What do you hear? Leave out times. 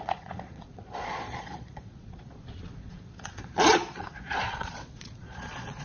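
Hands handling small plastic toy cases, with separate clicks and knocks as lids snap and parts are moved.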